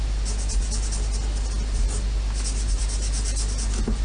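Blue Sharpie felt-tip marker drawing on paper, the tip scratching in quick back-and-forth strokes as it colours in small shapes, in two spells of strokes about half a second in and again around the three-second mark.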